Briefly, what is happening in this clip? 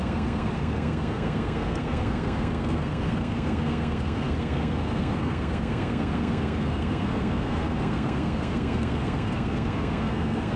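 Steady low running rumble of an N700A Shinkansen train at speed, heard from inside the passenger car.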